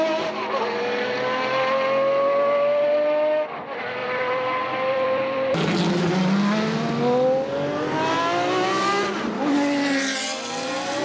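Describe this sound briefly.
Jaguar XJR-8 and XJR-9 Group C race cars' 7-litre naturally aspirated V12 engines, heard in a series of edited clips: revving hard, the pitch climbing and dropping again and again through gear changes, with sudden cuts between clips.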